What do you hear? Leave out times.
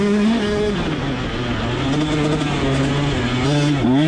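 2022 KTM 125 single-cylinder two-stroke motocross engine being ridden hard.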